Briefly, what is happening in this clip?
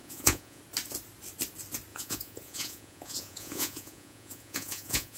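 Stack of euro banknotes being handled and flicked by hand, giving faint, crisp paper crackles and flicks.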